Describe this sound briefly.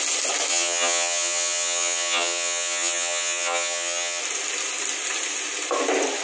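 Mixed vegetables frying in oil in a steel kadai.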